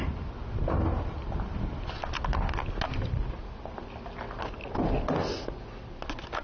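Scattered clicks, knocks and thumps of handling around a car's open door, with a louder thump about half a second in and a cluster of knocks about four and a half seconds in.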